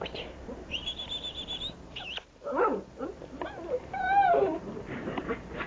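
Border collie puppies whining and yelping as they play: a few quick clicks at the start, then a high wavering squeal, short falling yelps and a longer arching whine about two-thirds of the way through.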